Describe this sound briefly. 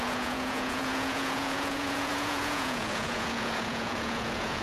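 Motorcycle riding at speed, with loud wind rush on the microphone over the engine's steady note. The note climbs slowly.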